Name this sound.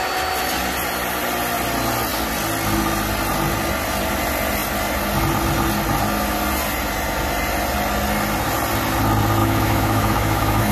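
motor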